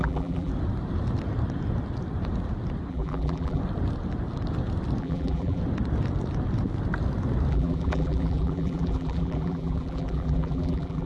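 Wind buffeting the camera's microphone: a steady low rumbling noise, with a few faint ticks.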